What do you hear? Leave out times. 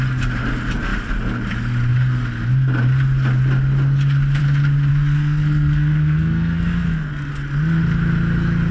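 Six-cylinder engine of a 2003 Ford Taurus race car, heard from inside the cabin, running with its pitch stepping up and down several times.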